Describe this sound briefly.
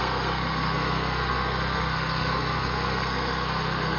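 Engine of an all-in-one pressure washer and soft wash machine running at a steady speed while it supplies a spray wand.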